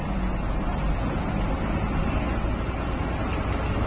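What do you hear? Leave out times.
Bus engine and road noise heard from inside the moving bus, a steady rumble.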